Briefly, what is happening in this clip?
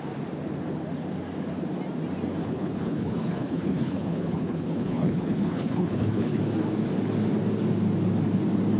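Twin outboard engines of a center-console boat running at speed, with water rushing and spraying off the hull and some wind on the microphone.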